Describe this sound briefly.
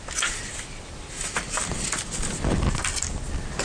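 Paper instruction sheet rustling and small parts being handled on a wooden table: intermittent crinkles, light clicks and taps.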